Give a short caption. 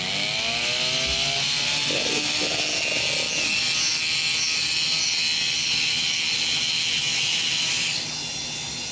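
Small handheld rotary tool with a grinding stone bit grinding down a parrot's overgrown beak.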